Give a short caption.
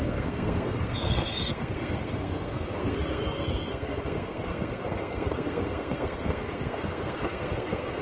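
Motorcycle on the move: a steady rush of engine and road noise, with heavy buffeting on the microphone.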